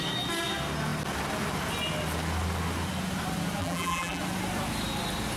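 Street traffic: vehicle engines running, with horns tooting now and then over a background of voices.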